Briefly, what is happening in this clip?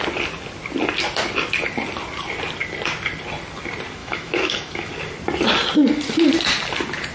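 Close-up eating sounds of two people chewing and biting stewed chicken feet: wet mouth sounds broken by many short clicks and crunches.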